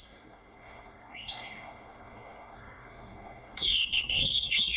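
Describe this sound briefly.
Orange-headed thrush giving harsh, rasping calls.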